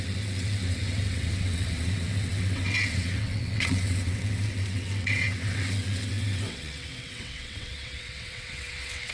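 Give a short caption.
Stuffed radish paratha sizzling as it fries on a hot iron tawa, with a few sharp metal clicks from the steel tongs as it is lifted and turned.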